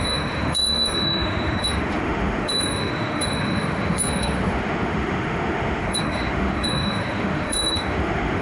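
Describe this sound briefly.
A small metal bell, of the kind hikers carry against bears, jingling in irregular bright rings over the steady rush of a mountain stream.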